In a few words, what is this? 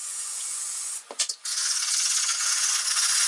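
brush scrubbing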